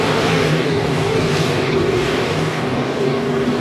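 Several IMCA stock cars' V8 engines running together around a dirt oval, a steady drone of overlapping engine notes.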